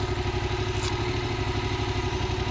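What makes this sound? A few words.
motorcycle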